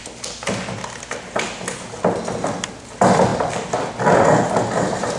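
Hands working a composite repair coil and its fittings on a steel pipe: irregular knocks, clicks and scraping, louder and rougher for a couple of seconds from about three seconds in.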